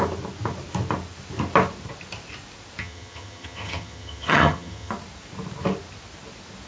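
K'nex plastic rods and connectors clicking together as they are pressed into place by hand: a run of small clicks, with one sharp snap about four and a half seconds in and another near seven seconds.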